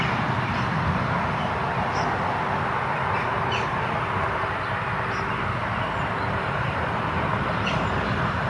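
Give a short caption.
Birds calling outdoors.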